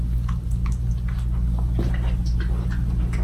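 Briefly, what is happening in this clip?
Small dog licking a person's face: faint wet smacking clicks, scattered and irregular, over a steady low hum.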